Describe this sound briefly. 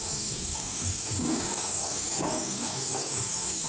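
Compressed-air paint spray gun with a suction-feed cup hissing steadily as it sprays paint onto a bus body panel.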